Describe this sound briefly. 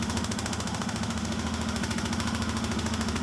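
Small wooden fishing boat's engine running steadily under way, a rapid knocking beat over the rush of water and wind.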